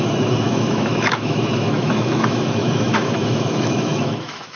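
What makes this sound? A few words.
machine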